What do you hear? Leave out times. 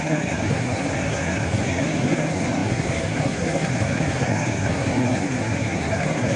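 Heavy diesel machinery running steadily at a constant pitch, with a faint high whine over it, as a large hydraulic excavator loads coal.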